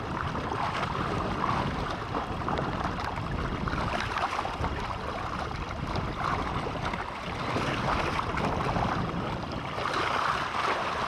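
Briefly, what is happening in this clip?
Water rushing and splashing along the hull of a Hobie Adventure Island sailing kayak under sail, with wind buffeting the microphone. The noise swells and eases over the stretch without stopping.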